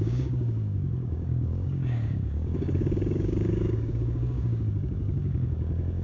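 Pit bike engine running and revving up and down several times as the bike is ridden back and forth over a freshly built dirt jump to pack it down.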